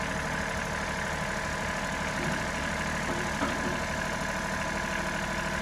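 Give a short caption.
Branson 3510i compact tractor's diesel engine running steadily.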